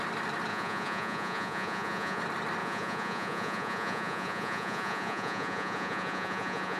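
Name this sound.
truck engine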